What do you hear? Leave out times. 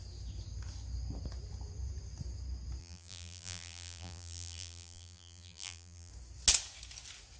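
Leaves, vines and twigs rustling and crackling as someone pushes through dense undergrowth: an irregular run of sharp snaps and swishes, some much louder than others.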